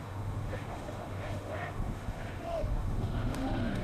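Scattered distant shouting from spectators and players across an open football ground, over a steady low rumble.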